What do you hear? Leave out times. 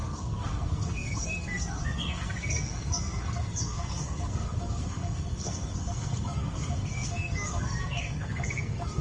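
Outdoor birdsong: many small birds chirping, with short high chirps throughout and a few lower calls.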